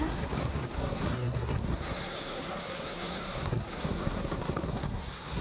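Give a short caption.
Student-built quadcopter's electric motors and propellers whirring close to the microphone, with pitched tones that waver and shift as the motor speeds change. At times this is masked by wind buffeting the microphone.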